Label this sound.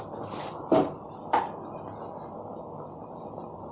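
utensils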